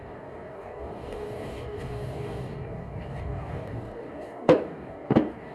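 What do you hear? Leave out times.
A shovel knocking against a wheelbarrow while soil is loaded.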